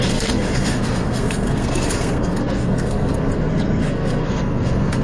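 Steady hum and rush of a parked car's cabin, with a few short crisp crunches from chewing fried birria queso tacos.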